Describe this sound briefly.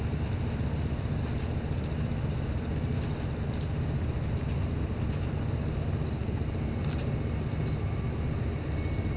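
Soft crinkling and handling of a clear plastic bag wrapped over the camera.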